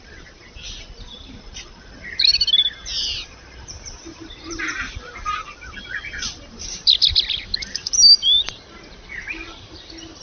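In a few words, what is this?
birds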